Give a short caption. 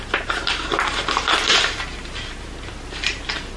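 Paper rustling and crinkling in scattered short bursts as a small kraft-paper envelope is handled between the fingers.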